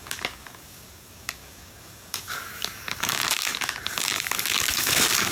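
Plastic bag crinkling as it is handled, starting about two and a half seconds in after a few faint clicks.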